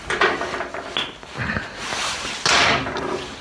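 Small handling sounds of a spark plug being taken to the motorcycle's cylinder head: scattered light clicks, a sharp tick just over half a second in, and one louder clack about three quarters of the way through.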